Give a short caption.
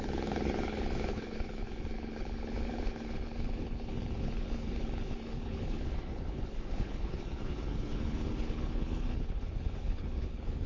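Wind rushing over the microphone of a moving motorcycle, with the Triumph Tiger 955i's three-cylinder engine running underneath at cruising speed, its note rising and falling a little.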